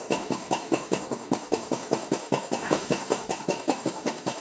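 Alyn Foundry CHUK 2 flame-gulper (vacuum) model engine running on a gas flame, with a fast, even clicking of about ten beats a second.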